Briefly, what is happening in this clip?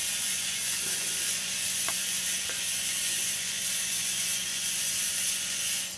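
Small DC gear motors of a homemade tracked rover robot whirring steadily as it drives over carpet.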